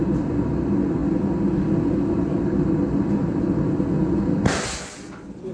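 Pressurised foamy liquid spraying out of the valve of an upturned red tank onto a concrete floor: a steady gushing rush, with a brief, brighter hiss near the end.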